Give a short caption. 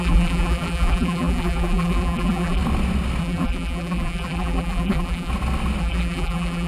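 Cessna 172's piston engine and propeller running steadily under heavy wind rush over a camera mounted outside the fuselage, through the landing and rollout.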